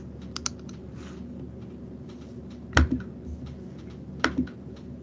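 Computer keyboard and clicks: scattered soft keystrokes, with two louder knocks about two and a half and four seconds in.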